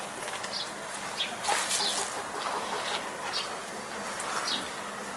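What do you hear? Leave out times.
Domestic hens clucking quietly as they forage, amid many short, high ticks scattered throughout.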